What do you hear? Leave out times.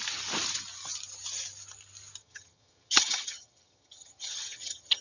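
Leaves rustling and crunching as someone moves through broccoli plants, with a few sharp clicks.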